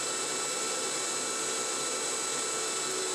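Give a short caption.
CNC-converted 9x20 benchtop metal lathe taking a heavy roughing cut with a carbide insert at 700 rpm: steady cutting noise over the spindle drive's whine.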